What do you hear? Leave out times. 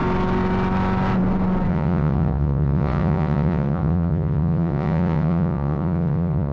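Opel Astra rally car's engine heard from inside the cabin, driven hard on a special stage: loud, its pitch climbing under acceleration and dropping back at each lift-off and gear change, many times over.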